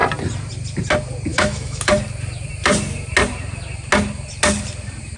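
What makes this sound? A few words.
chopping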